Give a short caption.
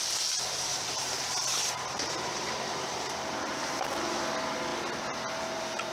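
Clothing and seat rustling as someone climbs out of the back seat of a car.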